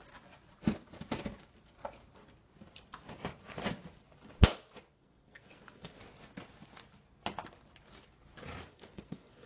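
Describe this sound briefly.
A small dog rummaging at a cardboard gift box and its paper.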